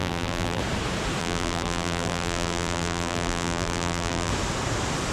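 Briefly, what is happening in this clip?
Waterfall rushing.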